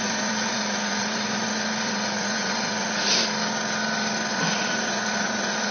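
Electric oven preheating with its convection fan running: a steady hum with a low tone. One light click about three seconds in.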